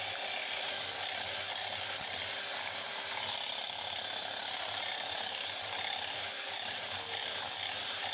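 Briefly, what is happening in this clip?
A few light knocks.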